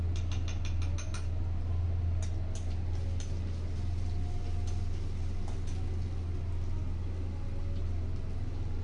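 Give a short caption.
A steel spatula stirring and scraping in a kadai as spice paste with bay leaves and dried red chillies fries with a light sizzle.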